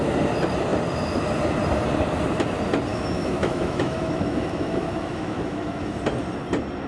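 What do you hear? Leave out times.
JR Central 313 series electric multiple unit accelerating away: its inverter-driven traction motors whine in several tones rising in pitch, over the rumble of wheels on rail.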